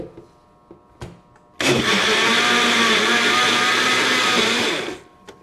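Single-serve personal blender: a few clicks as the cup is seated on the base, then the motor runs steadily for about three seconds, blending ice cream and milk into a shake, and stops abruptly.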